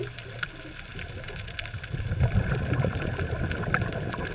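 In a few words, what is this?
scuba bubbles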